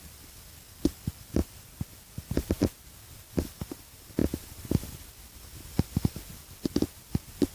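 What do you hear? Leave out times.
Handling noise on a phone's microphone: irregular soft thumps and knocks, in uneven clusters, as the handheld phone is gripped and moved.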